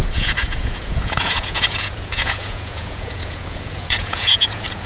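Camera handling noise: scraping and rubbing with scattered light clicks as the camera is moved about by hand, with a sharp knock about four seconds in followed by a short high double chirp.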